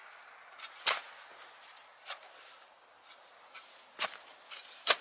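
Steel shovel blades chopping into clay soil around a tree's root ball: an uneven series of sharp chops, the loudest about a second in and near the end.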